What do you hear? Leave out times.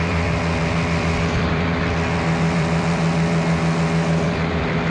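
Miniplane Top 80 paramotor's two-stroke engine running steadily in flight, with a rushing air hiss that swells and fades several times.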